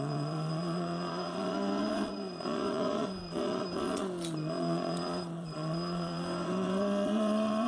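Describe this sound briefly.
Bluetooth exhaust speaker of an Emmo Gandan Turbo electric motorcycle playing a simulated petrol-engine sound that rises and falls in pitch with the twist of the throttle, several times over.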